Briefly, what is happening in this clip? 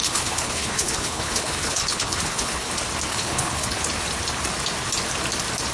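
Steady hiss with many light ticks scattered irregularly through it.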